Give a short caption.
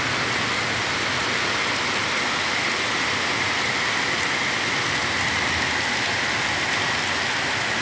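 Heavy tropical downpour: a steady, even hiss of rain falling hard over houses and roofs, unchanged in strength throughout.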